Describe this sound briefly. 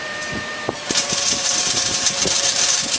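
Electric arc welding on steel square tubing.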